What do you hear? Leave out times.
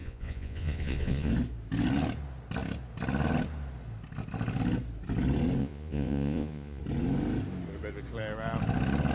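VW T2 Bay camper's air-cooled flat-four engine, started with a temporary wire run to the distributor.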